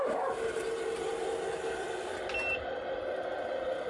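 Tamiya 3348 RC dump truck's electric drive motor and gearbox whining at a steady pitch as it drives. It surges louder briefly just after the start and again just before the end. A short high beep sounds about two and a half seconds in.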